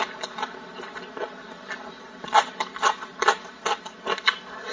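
Close-miked eating sounds: a person chewing with irregular wet smacks and clicks of the mouth, loudest and quickest near the middle.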